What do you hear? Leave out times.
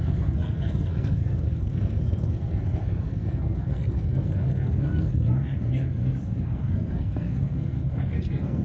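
Car engine idling steadily, with a crowd talking.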